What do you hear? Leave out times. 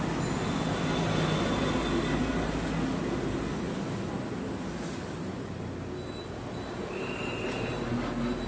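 Steady rumble of road traffic, with vehicle horns tooting several times.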